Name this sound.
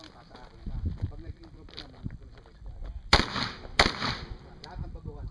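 rifle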